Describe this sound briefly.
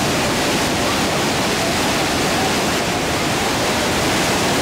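A large waterfall's falling water rushing, a loud, steady, unbroken noise.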